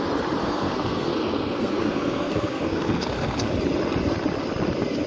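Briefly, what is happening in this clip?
Caterpillar hydraulic excavator's diesel engine running under load as the bucket digs into sandy soil.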